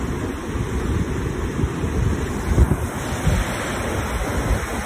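Wind buffeting the phone's microphone in gusts, over a steady rush of water pouring over the dam's spillway.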